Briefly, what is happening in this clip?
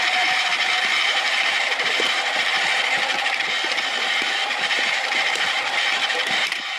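Small electric motor of a battery-powered toy train whirring steadily at close range.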